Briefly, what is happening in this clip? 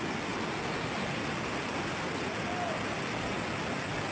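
Floodwater of a street arroyo rushing and surging around a car, with heavy rain.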